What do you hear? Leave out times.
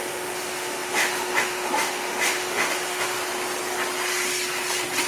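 K-9 heavy-duty dog dryer blasting air through its hose: a loud, constant motor hum under a steady rush of air. The airflow surges and flutters irregularly as the nozzle is worked through a Bernese mountain dog's thick wet coat.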